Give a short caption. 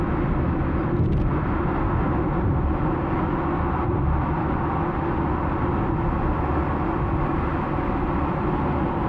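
Steady road and engine noise of a car driving at highway speed, heard from inside the cabin.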